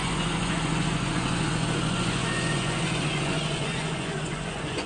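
Diesel tractor engine pulling a trolley loaded with sand up a sandy track, running at a steady note that eases in the last second or so.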